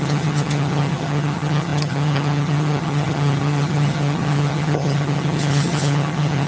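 Steady low hum and hiss of room noise on a police interview-room recording played back over courtroom speakers, with a few faint ticks and a brief rustle about six seconds in.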